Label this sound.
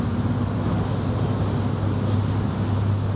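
road traffic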